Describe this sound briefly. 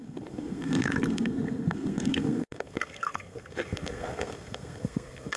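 Water sloshing and lapping right at a phone's microphone from a kayak, heard as an uneven muffled rumble with many small knocks and splashy clicks.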